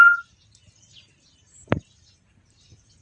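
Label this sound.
whistle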